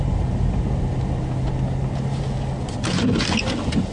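Vehicle engine idling with a steady low hum. About three seconds in, a short burst of louder noise breaks over it.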